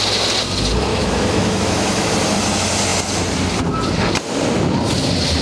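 Dump truck engine running steadily while gravel slides out of the tipped bed, a continuous hiss of pouring stones over a low engine hum.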